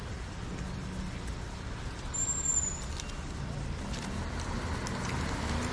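Steady road traffic: the engines and tyres of passing cars, with a short high squeal about two and a half seconds in.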